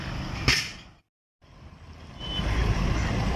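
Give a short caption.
Heavy truck diesel engine running with a deep, steady rumble that builds up after a brief cut-out.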